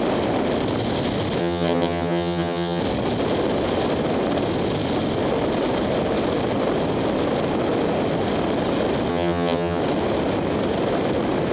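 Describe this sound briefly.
Steady wind rush on a helmet-mounted camera microphone at road speed, with a 2007 Kawasaki Ninja 250's parallel-twin engine running underneath.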